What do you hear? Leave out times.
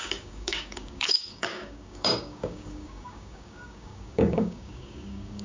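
A crown cap pried off a glass beer bottle with a metal bottle opener.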